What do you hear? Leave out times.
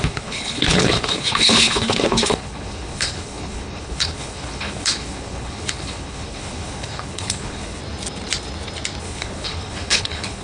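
Kitchen food-prep handling noise.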